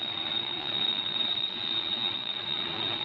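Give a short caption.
New Holland 8060 combine harvester running as it works through a rice field: a loud steady machine drone with a high-pitched whine over it.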